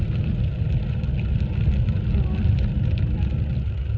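Wind buffeting the microphone of a handheld phone on a moving bicycle, a steady low rumble, mixed with the hiss of the tyres rolling on asphalt.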